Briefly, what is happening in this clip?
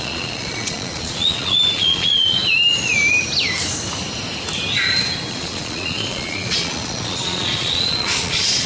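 Small songbirds chirping and calling.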